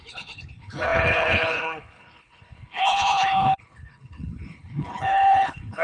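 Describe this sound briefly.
Herd of goats and sheep bleating.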